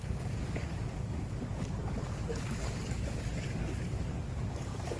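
Wind buffeting the microphone as a steady low rumble, over the wash of the sea.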